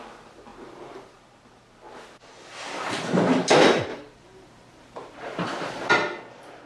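A heavy motorcycle being rocked and heaved up onto its stand: a series of scrapes and clunks, the loudest about three to four seconds in.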